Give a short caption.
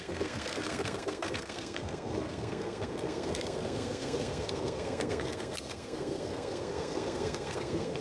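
Wind rumbling on the microphone over the noise of an electric unicycle rolling along a dirt forest singletrack, with three sharp clicks.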